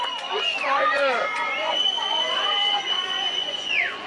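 A shrill whistle blown in two long blasts, each ending in a falling pitch, over a crowd of people shouting at once.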